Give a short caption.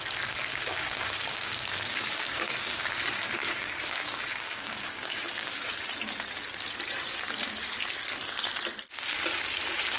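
Masala-coated pomfret fish frying in oil on an iron tawa: a steady sizzle with a few clicks.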